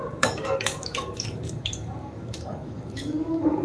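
A metal slotted spoon tapping and scraping against an oiled iron frying pan while fried pieces are scooped out of the oil, with several sharp clicks spread irregularly through.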